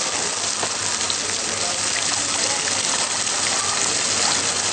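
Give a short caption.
Eggs and prawns sizzling hard in hot oil in a robot cooking machine's pan.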